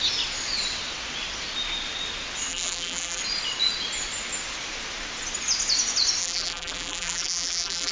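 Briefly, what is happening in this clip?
Birds chirping and trilling faintly: a continual run of short, high calls and quick trills over a faint hiss.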